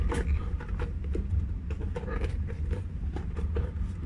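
Hands working a rubber inner tube into a pneumatic tyre: irregular short rubbing, scuffing and squeaking of rubber on rubber, over a faint low hum.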